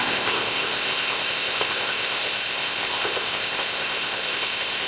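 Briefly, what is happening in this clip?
Oxy-fuel cutting torch of a portable flame-cutting carriage hissing steadily as its jet cuts through steel plate.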